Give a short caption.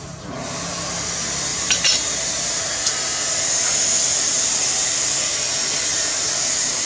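Hands rubbing a raw fish in a stainless steel bowl, with small clicks and scrapes of fingers and fish against the metal.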